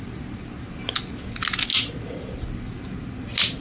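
Milwaukee press-and-flip utility knife's spring mechanism snapping open and shut: a couple of light clicks, a sharp snap just before two seconds in, and another sharp snap near the end.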